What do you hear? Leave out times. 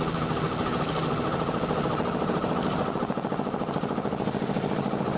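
Helicopter cabin noise in flight: engine and rotor running steadily, a loud constant drone with a rapid rotor beat.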